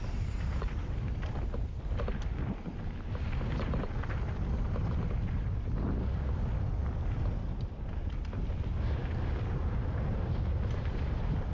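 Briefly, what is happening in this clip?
Wind buffeting a GoPro's microphone on a fast mountain-bike descent, a heavy steady rumble, with the bike clattering and knocking over rough trail ground.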